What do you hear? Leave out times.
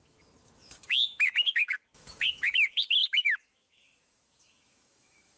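Red-whiskered bulbul singing.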